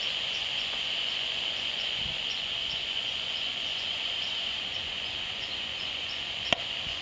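Steady hiss from the loudspeaker of an HF35C RF analyzer, which renders the radio signals it picks up as sound, with faint regular ticks. About six and a half seconds in, one sharp loud click: a smart meter's RF pulse. The sound then cuts off suddenly.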